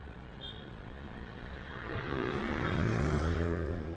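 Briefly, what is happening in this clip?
A motor vehicle passing close by.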